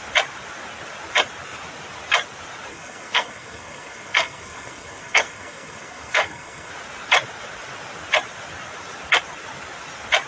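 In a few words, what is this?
clock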